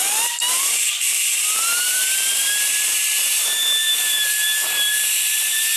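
Compressed-air blow gun hissing against the blades of a 3D-printed PLA turbine wheel spinning on a hand-held rod. The wheel's whine rises in pitch over about three seconds as it spins up, then holds steady. The air blast cuts off suddenly at the end.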